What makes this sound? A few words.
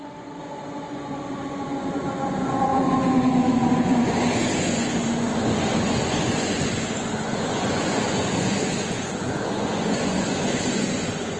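train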